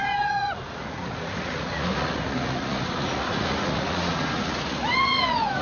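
Riders on a spinning tub ride squealing twice, once at the start and again about five seconds in, each squeal rising and then falling in pitch, over a steady rushing noise.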